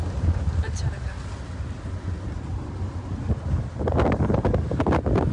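Steady low rumble of a moving car heard from inside the cabin, with wind buffeting the microphone. Voices come in about three and a half seconds in.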